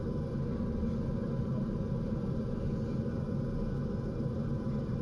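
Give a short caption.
Saab 340's General Electric CT7 turboprop engine running steadily, heard from inside the cabin beside the nacelle.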